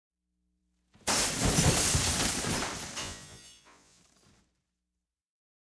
Accident fall drop topple
breaking, crash, dropping, fall, topple